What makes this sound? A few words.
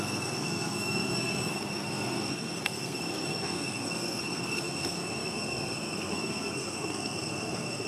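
vehicle engine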